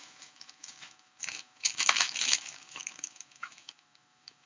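Thin plastic bag crinkling and rustling as it is handled and pulled around a small plant pot, loudest about two seconds in and dying away near the end.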